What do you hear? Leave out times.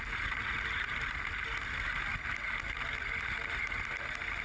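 Traxxas Mini E-Revo VXL RC car driving fast over rough, dry grass, heard from a camera mounted on the car. Its electric drivetrain runs steadily under constant jolts and rattles from the bumpy ground, with wind on the microphone.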